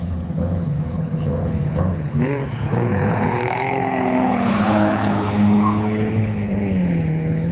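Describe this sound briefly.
Drift cars' engines revving, the pitch climbing and falling again and again with the throttle.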